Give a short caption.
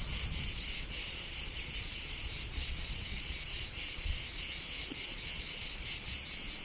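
A chorus of summer insects chirring steadily, a high, fast-pulsing trill that never lets up, over a low, shifting rumble.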